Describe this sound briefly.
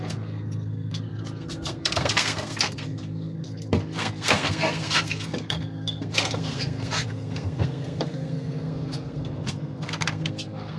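Boat engine running with a steady low hum, with irregular sharp knocks and clatter over it.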